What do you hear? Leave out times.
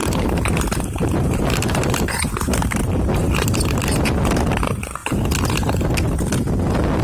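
Skating on clear lake ice: a steady, loud rushing noise, with many short scrapes and clicks of the skate blades on the ice.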